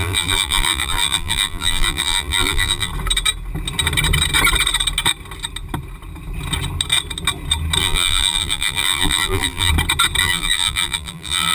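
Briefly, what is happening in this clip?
Ford Bronco's engine pulling at low speed up a rocky off-road climb, a low rumble buried under constant rattling and crackling clatter.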